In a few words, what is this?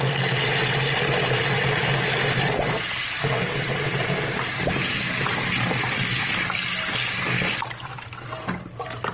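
water tap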